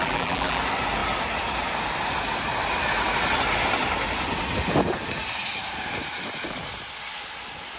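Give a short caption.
Intermodal freight train of truck trailers on pocket wagons passing through a station.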